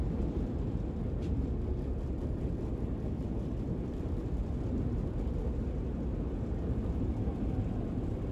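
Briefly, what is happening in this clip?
Running noise inside a KTM-5M3 (71-605) tram under way: a steady low rumble of its wheels on the rails and its DK-259 traction motors.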